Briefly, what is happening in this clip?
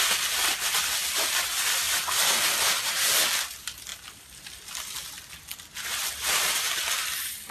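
Thin plastic carrier bags crinkling and rustling as they are folded and rolled up tightly by hand, nearly continuous.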